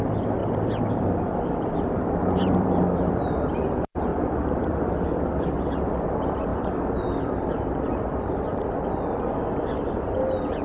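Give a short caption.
Outdoor field microphone picking up the steady low drone of a distant engine, with small birds giving short, high, downward-sliding chirps now and then.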